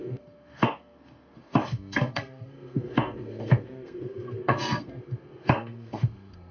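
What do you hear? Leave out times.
Kitchen knife cutting carrots on a wooden cutting board.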